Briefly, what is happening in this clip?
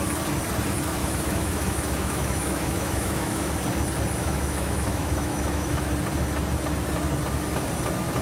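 T-type baby diaper making machine running: a steady, loud mechanical din of rollers, gearboxes and belts.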